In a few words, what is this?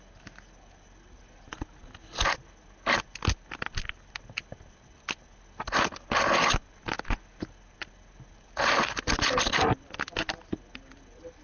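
binder pages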